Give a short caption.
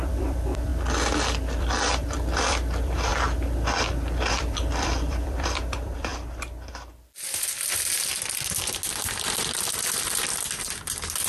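A thin clear plastic bag crinkling and rustling as it is handled, with two brief breaks. Before it, over a steady low hum, a run of short crackles.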